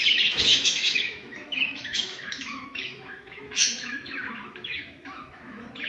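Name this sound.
budgerigar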